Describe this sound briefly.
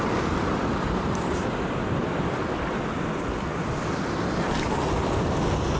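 Steady wash of ocean surf breaking against shoreline rocks.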